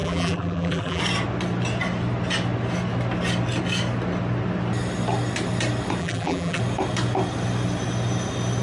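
Metal spatula scraping across the metal cold plate of an ice-cream roll machine, then several sharp clicks and taps of the spatula near the end as rolls are lifted into a paper cup, all over a steady low hum.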